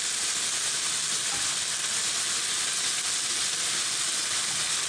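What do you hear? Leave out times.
Chicken breast pieces sizzling steadily in hot vegetable oil in a nonstick frying pan, with a few faint clicks as metal tongs turn the pieces over.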